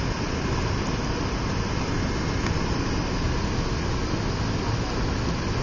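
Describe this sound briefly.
Steady jet-airliner cabin noise, a loud even rush of engine and airflow heard from inside the cabin during the night descent to landing.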